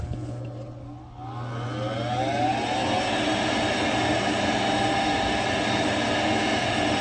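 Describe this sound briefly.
A click.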